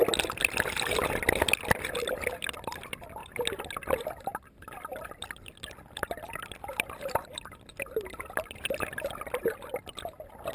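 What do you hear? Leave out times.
River water sloshing, bubbling and gurgling around a half-submerged camera, heard muffled and irregular as the surface breaks over the lens.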